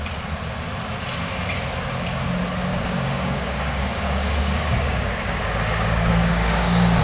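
Street traffic: motor vehicles running and passing, with an engine's low hum growing louder toward the end over a steady hiss of road noise.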